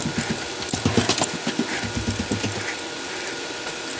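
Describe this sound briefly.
Small brass model locomotive parts clicking and rattling against each other as they are handled and screwed together with a small screwdriver.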